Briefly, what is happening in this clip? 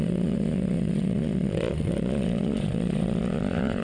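Motocross dirt bike engine at full riding pace, revving up and down through the gears.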